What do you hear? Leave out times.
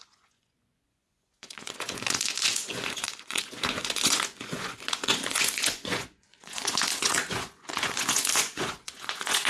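Crunchy slime packed with foam beads being kneaded, stretched and squeezed by hand, giving a dense crinkly crackling and crunching.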